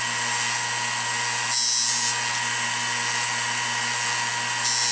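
Dremel belt-and-disc sander running with a steady motor hum. Twice, about one and a half seconds in and again near the end, a small wooden piece is pressed against the spinning sanding disc, adding a short hissing rasp as a little wood is taken off to square it.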